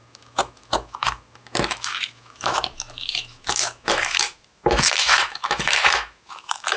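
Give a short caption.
Homemade borax slime made from peel-off face mask being kneaded, squeezed and stretched by hand: irregular sticky clicks, crackles and squishes.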